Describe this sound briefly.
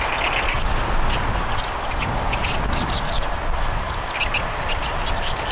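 Zitting cisticola calling.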